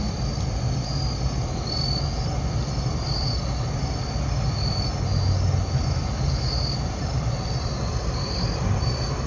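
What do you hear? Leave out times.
Crickets chirping in a steady, evenly repeated high pulse over a low outdoor rumble.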